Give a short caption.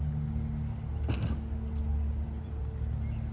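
Low steady hum of an engine or motor running.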